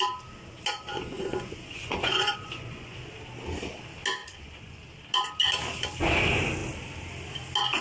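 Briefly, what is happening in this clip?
Long metal spoon mixing cooked biryani rice in a metal pot: soft rustling of the rice broken by many irregular clinks and scrapes of the spoon against the pot, some ringing briefly.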